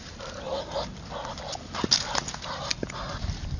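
A Weimaraner and a Muscovy duck scuffling on paving: short breathy noises and a run of sharp clicks and snaps, the loudest about one and a half seconds in.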